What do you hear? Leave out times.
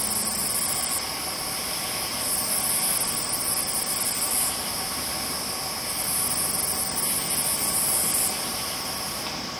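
Night insects trilling.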